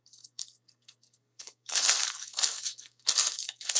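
Foil trading-card pack wrapper being torn open and crinkled: a few faint clicks of handling, then loud crinkling in several bursts starting about two seconds in.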